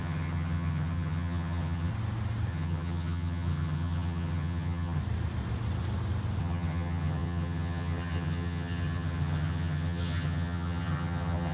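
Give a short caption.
Diesel-electric freight locomotives, led by a GE ES44AC, approaching under power: a steady low engine rumble that slowly grows louder.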